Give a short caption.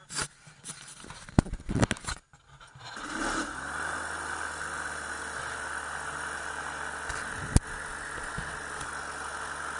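Magni M16 autogyro's engine.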